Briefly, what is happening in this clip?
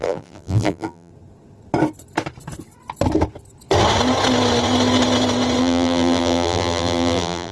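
Scattered knocks and clicks of kitchen work.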